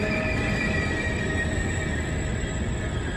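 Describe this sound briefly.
Trenitalia 'Rock' double-deck electric regional train rolling slowly past the platform, its wheels squealing in several high, slightly shifting tones over a steady rumble.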